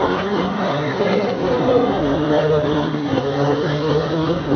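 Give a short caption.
Two pickup trucks doing burnouts and donuts: their engines are held at high revs with the pitch wavering up and down as the throttle is worked, and the rear tyres spin and squeal on the concrete, making tyre smoke.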